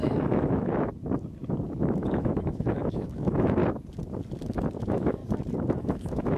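Wind buffeting the microphone: a low, gusty rumble that rises and falls, with a few short knocks over it.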